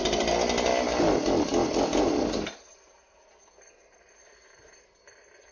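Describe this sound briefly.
Two-stroke chainsaw idling low.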